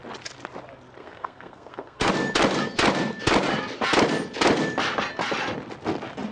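Shotgun firing a rapid string of loud shots close to the microphone, starting about two seconds in. The action cycles between shots, throwing out spent shells.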